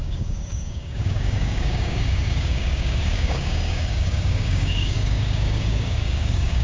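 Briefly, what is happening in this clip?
Traffic noise from a congested road.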